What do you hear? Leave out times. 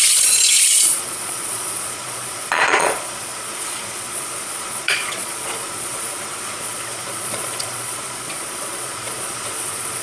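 Cooking in a metal pot.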